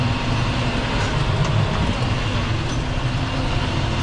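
John Deere tractor's diesel engine running steadily under load as it pulls a scarifier through the soil, heard from inside the cab as a low, even drone.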